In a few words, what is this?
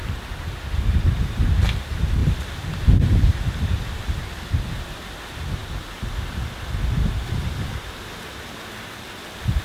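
wind noise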